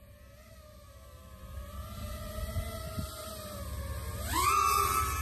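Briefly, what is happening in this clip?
FPV racing drone's brushless motors whining, the pitch wandering with the throttle.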